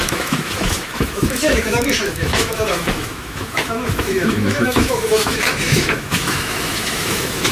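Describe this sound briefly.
Indistinct, low voices with scattered sharp knocks and clicks of people walking out through a doorway.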